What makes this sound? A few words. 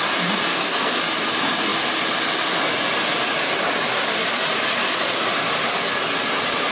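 hair dryer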